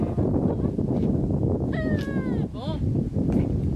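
Low, uneven outdoor rumble, like wind on the microphone, throughout. About two seconds in there is a short high call that slides down in pitch, followed by a few quick upward sweeps.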